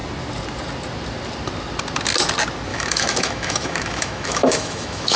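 Gloved hands working a part loose in a Jeep engine bay: light handling noise with a few sharp clicks, about two seconds in, about four seconds in and just before the end.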